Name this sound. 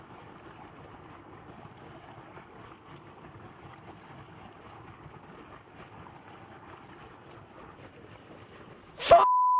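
test tone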